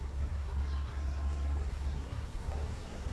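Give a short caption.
Outdoor ambience.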